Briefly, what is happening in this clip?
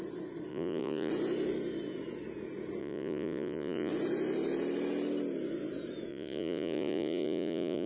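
Radio-controlled hydraulic wheel loader running as it pushes soil with its bucket.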